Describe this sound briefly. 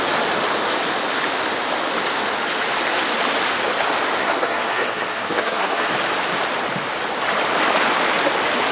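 Recorded ocean surf played through loudspeakers.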